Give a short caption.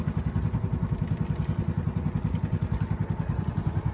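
Outrigger boat's engine running steadily under way, a low, rapidly pulsing drone that holds even throughout.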